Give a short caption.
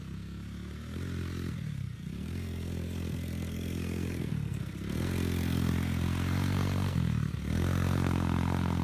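Kawasaki KFX90 quad with a 125cc big bore kit, its single-cylinder four-stroke engine running under a rider.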